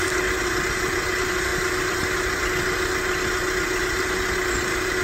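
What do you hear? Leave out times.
An engine idling steadily off-camera: a low, even hum with one constant tone.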